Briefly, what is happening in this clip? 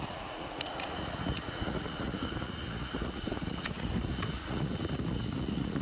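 Low, fluctuating rumble of wind and handling noise on the microphone of a camera worn around the neck, with a nearby vehicle engine running underneath and a few faint clicks.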